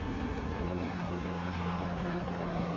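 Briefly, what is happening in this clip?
Small helicopter flying overhead: a rapid, steady beat of the main rotor over a constant engine hum.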